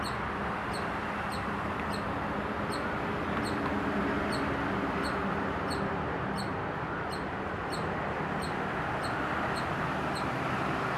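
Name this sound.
squirrel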